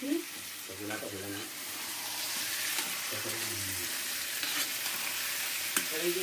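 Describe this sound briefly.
Chicken pieces frying in oil in a metal karahi, sizzling steadily, while a metal spatula stirs and scrapes them, clicking sharply against the pan now and then.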